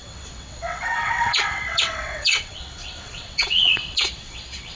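A rooster crowing once, about a second in, for a second and a half, with a few sharp clicks around it and a short high squeak near the end.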